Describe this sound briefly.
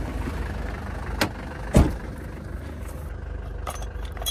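Truck running, heard from inside the cab: a steady low engine and road rumble.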